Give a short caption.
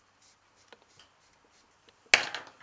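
Felt-tip pen rubbing and scratching faintly on a deer-hair fly, colouring it green.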